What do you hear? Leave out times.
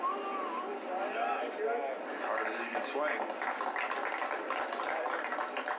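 Golf tournament gallery at a tee. A steady outdoor crowd hum runs underneath.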